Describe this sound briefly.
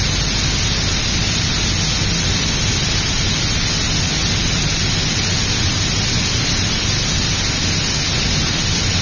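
Steady, even hiss with no tone in it, with two small clicks.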